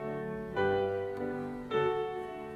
alljährliches klavier vorspiel der Klavierschüler in der schulaula.
soundmap nrw - weihnachts special - der ganz normale wahnsinn
social ambiences/ listen to the people - in & outdoor nearfield recordings
waldorfschule, aula